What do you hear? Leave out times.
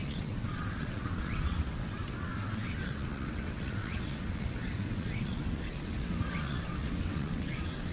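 Red Shiba Inu puppies about four weeks old squeaking and whimpering in short, high calls while they nurse and jostle at their mother's teats.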